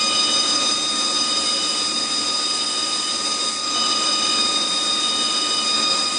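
HAAS TL-3 CNC lathe running with its spindle turning at speed: a steady high whine in several pitches over a constant machine hiss, while a Scotch-Brite pad is held against the spinning aluminium bar to polish it.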